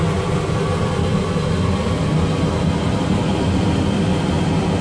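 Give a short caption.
Steady low mechanical hum and rumble of a cruise ship's onboard machinery heard inside a cabin bathroom, unchanging throughout.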